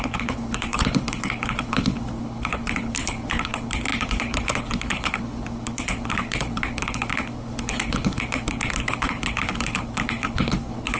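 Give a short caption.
Steady, fast typing on a JamesDonkey RS2 98-layout gasket-mount mechanical keyboard fitted with linear switches: a dense run of keystroke clacks with a few brief pauses.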